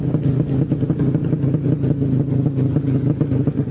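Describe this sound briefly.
A 200cc Honda Supra motorcycle engine running with a lumpy, chopping exhaust note that sounds like a helicopter.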